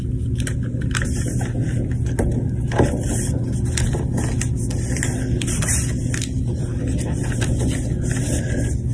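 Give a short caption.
A sheet of notebook paper being handled and creased by hand: faint rustles and crinkles.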